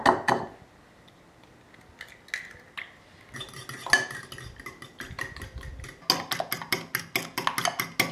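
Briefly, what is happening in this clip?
Kitchen utensils knocking and clinking against mixing bowls.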